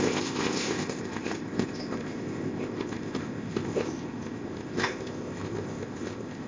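Handling of a cardboard box and its paper inserts: light rustling and small scattered clicks, with one sharp tap about four and a half seconds in, over a faint steady hum.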